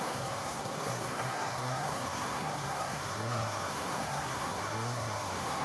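A high-mileage Lada Samara's four-cylinder engine idling, still barely warm, its pitch rising briefly twice in the second half as the throttle is blipped. The mechanic suspects the camshaft might be making a bit of noise.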